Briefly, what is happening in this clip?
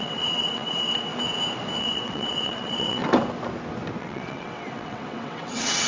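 Door-closing warning on a Sydney double-deck electric train.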